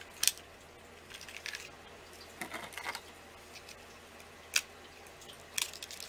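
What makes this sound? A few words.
craft supplies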